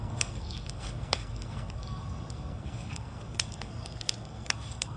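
Cooking fire crackling, with irregular sharp pops scattered over a steady low background noise.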